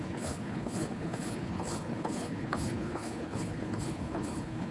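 Graphite pencil scratching on paper in quick back-and-forth hatching strokes, about four strokes a second.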